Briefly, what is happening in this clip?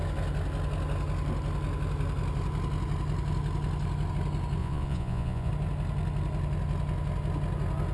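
Heavy diesel truck engine idling steadily, a low even rumble with a faint steady whine above it.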